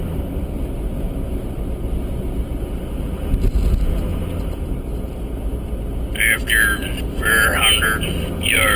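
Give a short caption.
A car's engine and tyre noise heard from inside the cabin while driving: a steady low rumble.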